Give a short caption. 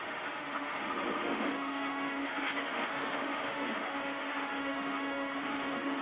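Steady hiss of an open space-to-ground radio channel.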